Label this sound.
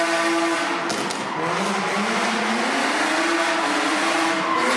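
car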